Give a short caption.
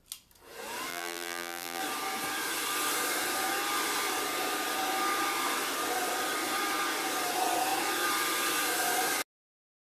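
Kiss Red Pro 1875 ceramic blow dryer with a comb attachment, drying a weave.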